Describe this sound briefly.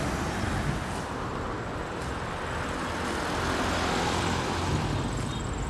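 Street traffic: cars and other road vehicles passing with a steady rumble of engines and tyres.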